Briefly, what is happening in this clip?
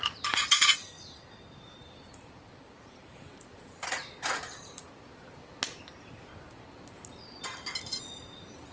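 Split firewood knocked and clinked into place on a burning campfire in a metal fire stand.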